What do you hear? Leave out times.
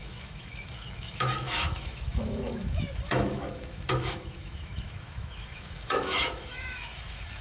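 Food sizzling on a Blackstone steel flat-top griddle over a steady low rumble.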